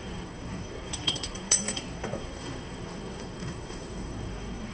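Ice cubes going into an empty glass jar, clinking against the glass a few times, with the loudest clink a little under two seconds in and a couple more near the end.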